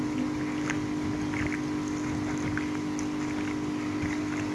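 Hands squishing raw chicken pieces in a wet spice-and-yogurt marinade in a glass bowl, a few faint squelches, over a steady low hum.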